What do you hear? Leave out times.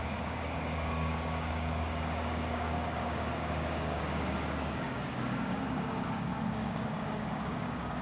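Detroit Diesel Series 60 12.7-litre inline-six turbo diesel of a 1998 Freightliner FLD semi tractor pulling through the gears.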